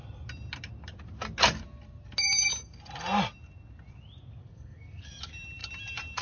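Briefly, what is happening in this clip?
Steel drum-brake hardware on a 1995 Ford F-150, springs, adjuster cable and brake shoes, clinking as it is fitted by hand.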